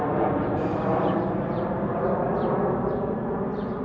Pestalozzistraße, Berlin, Germany - Pankow Soundwalks anniversary in Covid-19 times: Extract 4 Nightingales and footballs striking the fence
Extract 4: Nightingales, footballs striking the fence. The 5 Pankow Soundwalks project took place during spring 2019 and April 27 2020 was the first anniversary. In celebration I walked the same route starting at Pankow S&U Bahnhof at the same time. The coronavirus lockdown has made significant changes to the soundscape. Almost no planes are flying (this route is directly under the flight path into Tegel Airport), the traffic is reduced, although not by so much, and the children's playgrounds are closed. All important sounds in this area. The walk was recorded and there are six extracts on the aporee soundmap.